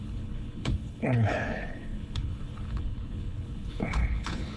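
A few sharp metallic clicks as a snap ring is worked onto the anvil of an electric ratchet with snap ring pliers; the ring is not yet fully seated. A short grunt falling in pitch comes about a second in and is the loudest sound.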